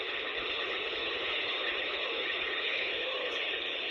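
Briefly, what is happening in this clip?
Steady hiss of static from an AM CB radio receiver tuned to 27.465 MHz, heard between transmissions.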